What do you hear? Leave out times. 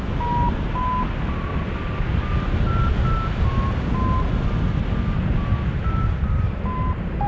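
Paragliding variometer beeping in a string of short tones.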